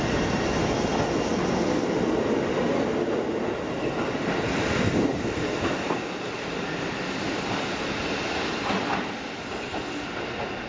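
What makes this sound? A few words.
electric train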